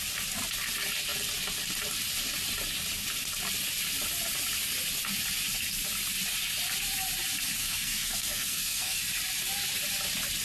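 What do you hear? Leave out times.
Starch water (pej) draining from a pot of boiled rice through a cloth into a steel bowl: a steady trickling hiss, with a few faint clicks.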